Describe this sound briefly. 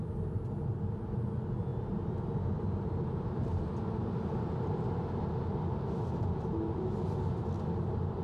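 Cabin noise of a Tesla Model 3 Standard Range Plus under hard acceleration to highway speed on studless winter tyres: a steady low tyre and road rumble.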